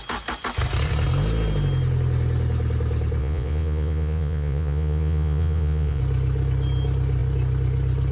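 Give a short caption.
Suzuki DF140 four-stroke outboard on flushing muffs being started.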